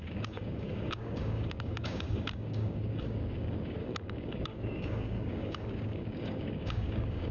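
Mountain bike riding fast down a dirt and gravel track: a steady rumble of wind on the microphone and tyres on the ground, with frequent sharp rattles and clicks as the bike jolts over bumps.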